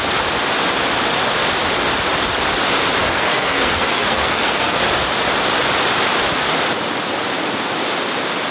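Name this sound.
stream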